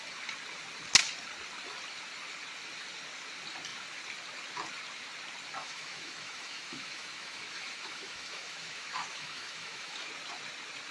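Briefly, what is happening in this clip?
Shallow stream running over rock, with the water sloshing as a metal gold pan of gravel is swirled and dipped in it to wash the material.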